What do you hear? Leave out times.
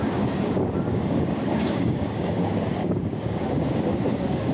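Wheels of an ICF passenger coach running over the track, heard from the open coach doorway.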